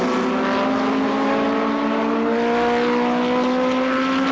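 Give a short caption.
Classic single-seater racing car's engine running hard under acceleration, its note climbing slowly and steadily.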